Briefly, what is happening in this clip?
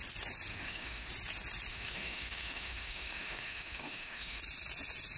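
Mutton sizzling in a miniature cast-iron frying pan.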